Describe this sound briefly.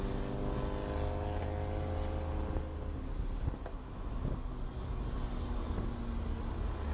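A race car's engine under hard driving, heard from inside the car: steady loud running over road and wind noise, the pitch dropping and climbing with lifts and gear changes.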